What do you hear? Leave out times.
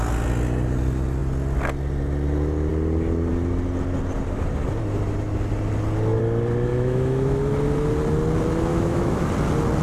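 Suzuki Hayabusa's inline-four engine accelerating hard, its pitch climbing through the revs.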